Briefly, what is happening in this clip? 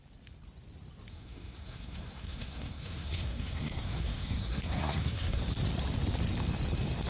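Outdoor night ambience fading in: insects chirring in a steady high pulse, with a handful of short croaking frog calls now and then, over a low rumble.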